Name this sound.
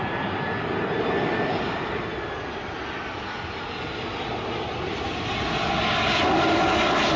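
jet airliner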